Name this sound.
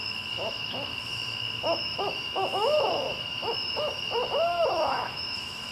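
owl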